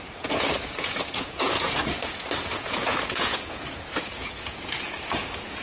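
Footsteps crunching and crackling through dry fallen nipah palm fronds on mud, in irregular snaps and rustles.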